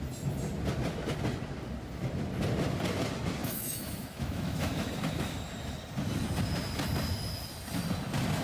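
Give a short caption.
Freight cars of a Norfolk Southern train rolling over a railroad diamond.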